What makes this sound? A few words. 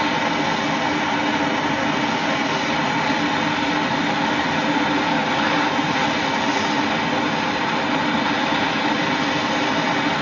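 gas torch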